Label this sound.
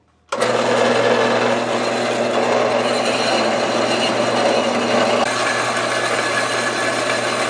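bandsaw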